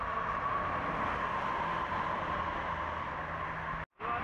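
Hino-engined coach passing close by on a highway: steady engine and tyre noise with a steady high whine. The sound cuts out for a moment near the end.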